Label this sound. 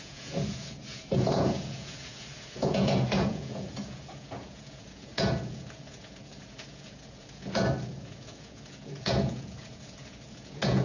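wok stir-frying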